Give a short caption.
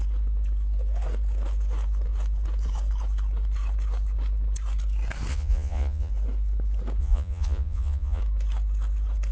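Crunching and biting into chunks of frozen yellow ice, with many sharp crackles and crunches, over a steady low hum.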